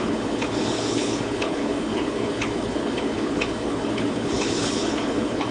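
Steady ticking, about two ticks a second, over a low steady hum, with a short soft hiss about a second in and again about five seconds in.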